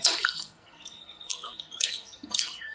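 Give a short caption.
Close-miked eating sounds: wet lip smacks and chewing, with sticky squelches as fingers pick through a fish curry in mustard gravy. The smacks and clicks come irregularly.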